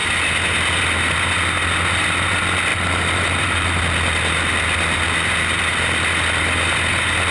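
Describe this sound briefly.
Onboard sound of a caged racing kart's small engine running hard at speed during a race, a steady, loud drone.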